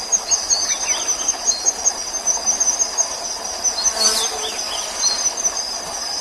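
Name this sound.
insects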